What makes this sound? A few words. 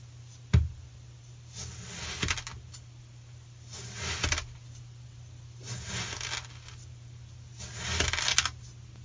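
kinetic sand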